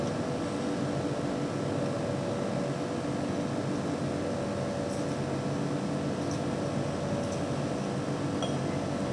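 Steady appliance hum with a few fixed tones, like a fan or refrigerator running, with a few faint light clicks of chopsticks against a bowl during the second half while noodles are eaten.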